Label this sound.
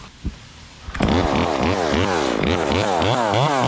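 chainsaw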